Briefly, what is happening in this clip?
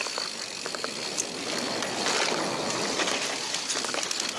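Mountain bike riding fast down a dirt singletrack: a steady rush of knobby tyres rolling over dirt, with frequent sharp clatters and rattles from the bike as it runs over roots and bumps.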